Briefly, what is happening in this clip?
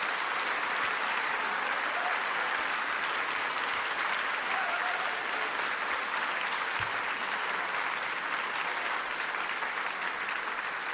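Large audience applauding at the close of a speech.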